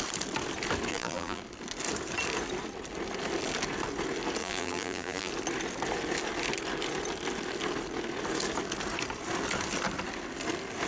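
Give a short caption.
Scale RC crawler truck driving slowly over dry cracked mud and dead leaves: a steady drivetrain whine from its electric motor and gearbox, with crackles and ticks as the tyres roll over leaves and clods.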